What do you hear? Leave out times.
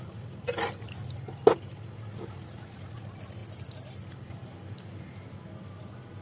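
A metal ladle knocking against a bowl and pot while serving chicken thukpa.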